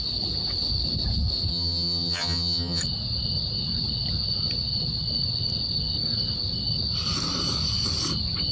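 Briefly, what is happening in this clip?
Crickets chirping in a steady high-pitched chorus.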